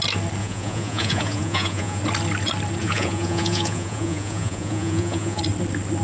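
Scattered light taps and clicks of a metal crab hook and fingers against coral rock, with small splashes in a shallow tide pool as a crab is worked out from under a rock. A faint steady drone runs underneath.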